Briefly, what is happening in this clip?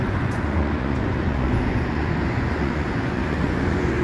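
Steady noise of car and bus traffic on a busy city road.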